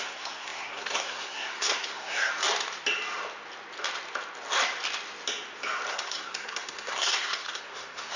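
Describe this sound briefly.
Scissors snipping through a sheet of baking paper in a string of short, irregular cuts, with the paper crinkling between them.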